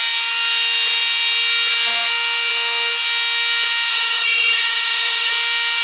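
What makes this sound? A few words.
router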